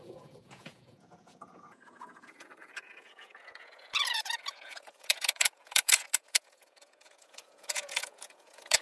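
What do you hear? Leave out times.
Wooden boards and metal clamp bars being handled and set down on a workbench.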